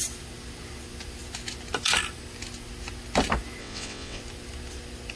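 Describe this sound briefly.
A few faint, light clicks and taps from small objects being handled.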